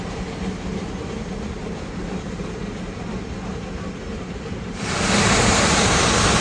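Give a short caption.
Shay geared steam locomotive.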